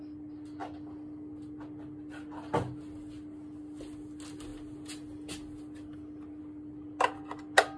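Scattered clicks and knocks of handling, with two sharp plastic knocks near the end as the Texas Instruments Voyage 200 calculator is picked up and turned over to reach its battery compartment. A steady low hum runs underneath.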